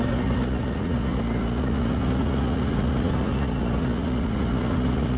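Steady in-cabin drone of a 1990 Toyota 4Runner being driven on a snowy road: engine and tyre noise mixed with the heater blower running on high, under a constant low hum.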